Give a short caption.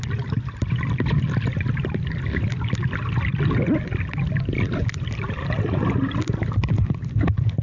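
Water noise picked up by a camera held underwater.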